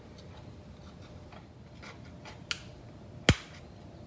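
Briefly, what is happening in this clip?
Small screwdriver prying at the seam of a plastic starter-switch housing: faint scraping and light ticks.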